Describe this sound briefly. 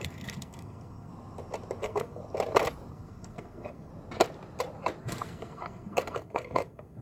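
Irregular plastic clicks and rattles from handling a toy RC truck's handheld remote controller, its sliding phone holder being pushed in and out.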